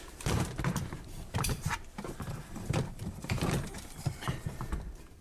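Irregular clicks and knocks of a spare distributor being handled: lifted out of a box of parts, set down on a plastic tote lid and its cap worked off to get at the rotor.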